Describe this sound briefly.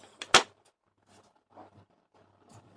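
Handling noises: light rustles and small knocks of things being moved about.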